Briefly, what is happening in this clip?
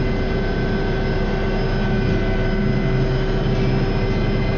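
Helicopter in flight, heard from inside the cabin with the door open: continuous engine and rotor noise with several steady whining tones over a deep rumble.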